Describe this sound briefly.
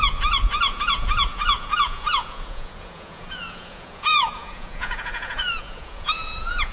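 Gulls calling.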